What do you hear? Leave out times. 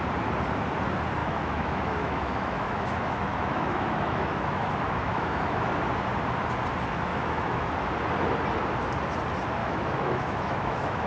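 Steady, even outdoor background roar with no distinct events, and a few faint high chirps now and then.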